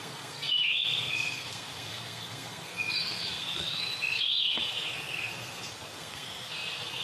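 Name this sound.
vireo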